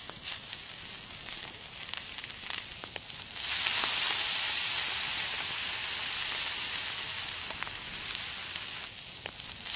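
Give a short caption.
Ground lamb sizzling on a hot cast-iron grill pan as the patty is smashed flat with a drinking glass and left to sear.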